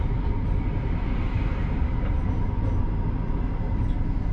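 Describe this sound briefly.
Siemens Combino tram running along the track, heard from the driver's cab: a steady low rumble of wheels on rail.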